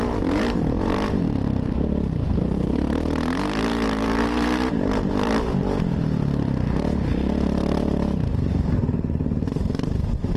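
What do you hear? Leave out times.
Kawasaki KX450F dirt bike's single-cylinder four-stroke engine running under throttle, its pitch rising and falling.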